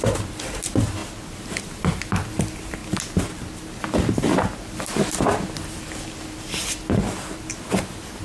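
Irregular soft taps and scratchy rustles from play on a fabric sofa: long acrylic fingernails scratching and tapping the upholstery and a Maine Coon cat pawing at a rope cord. The handling is busiest around the middle.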